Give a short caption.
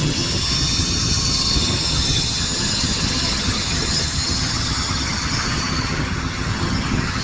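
MJX F45 radio-controlled helicopter flying at a distance: a high, thin whine from its electric motor and rotor that wavers up and down in pitch, over a low rumble of wind.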